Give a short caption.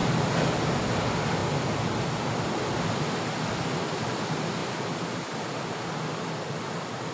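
Sea surf breaking and washing against a rocky shore: a continuous rush of water.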